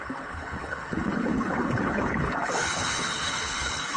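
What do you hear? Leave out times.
Underwater sound of scuba breathing through a regulator.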